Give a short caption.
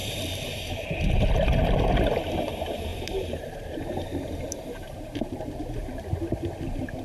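Scuba divers breathing through their regulators, heard underwater.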